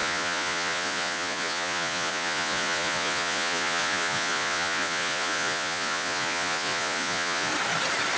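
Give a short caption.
Heavy rain falling steadily, a continuous even rush, with water streaming off the roof edges and splashing onto the wet ground.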